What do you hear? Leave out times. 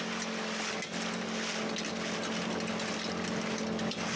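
Boat motor running steadily at trolling speed, with wind gusting on the microphone and choppy water against the hull.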